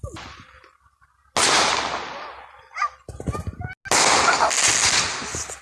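Fireworks going off: one loud bang about one and a half seconds in that fades away slowly, then from about four seconds a longer run of loud blasts lasting almost two seconds.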